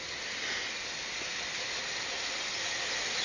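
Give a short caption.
Live-steam gauge IIm garden-railway locomotive approaching along the track, a steady hiss of steam and running noise that grows slowly louder.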